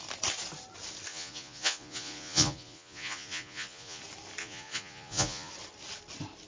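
Gloved hands cleaning a mullet on a plastic sheet: scissors snipping at the head, then the guts pulled out by hand with wet tearing, over crinkling plastic. Irregular sharp clicks and cracks run through it.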